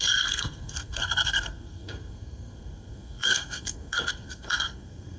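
Short scraping and rustling bursts from a metal measuring spoon and a tin of gelatin powder being handled, then two sharp taps a little over a second apart.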